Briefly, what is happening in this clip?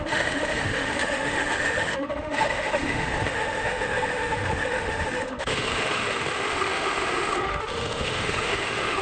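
Wood lathe running while a turning tool cuts the spinning wood: a steady scraping hiss over a humming tone that slowly sinks in pitch.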